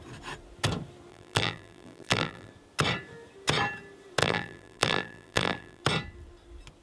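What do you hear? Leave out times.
A meat cleaver chopping through a raw chicken onto a wooden cutting board.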